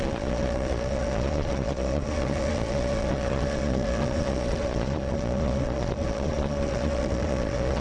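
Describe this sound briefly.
Freight train running steadily at speed: a constant rumble with a steady, unchanging whine, and wind buffeting the microphone.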